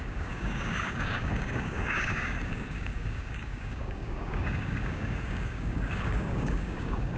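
Wind buffeting a helmet camera's microphone while skiing downhill, with a low steady rumble. Skis scrape and hiss over the packed, chopped-up snow through the turns, coming and going every second or so.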